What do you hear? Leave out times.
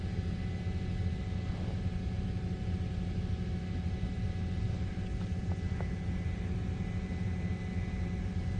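Helicopter engine and rotor running steadily.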